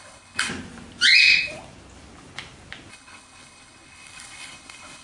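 A cockatiel gives one short, loud call about a second in, just after a sharp splash-like click. Faint splashing and small ticks from the birds bathing in a water tub follow.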